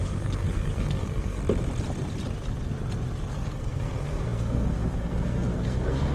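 A boat engine running at low speed, its pitch drifting up and down a little, with a louder rush of noise near the end.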